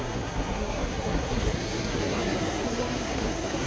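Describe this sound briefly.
Surf washing and breaking against a rocky shoreline and a concrete breakwater, a steady rushing noise, with wind buffeting the microphone in gusts.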